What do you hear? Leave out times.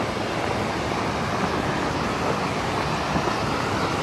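Waterfall: water pouring over a small dam's spillway, a steady rushing that grows gradually louder throughout as it is approached.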